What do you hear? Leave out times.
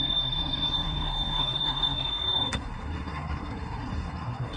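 Boat's outboard motor running at low speed while the boat is manoeuvred.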